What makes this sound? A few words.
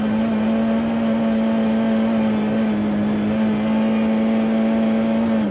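car engine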